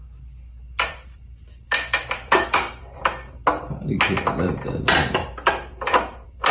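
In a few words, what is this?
parts handling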